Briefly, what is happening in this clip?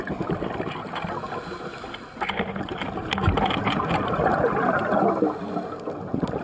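Scuba diver breathing through a regulator underwater.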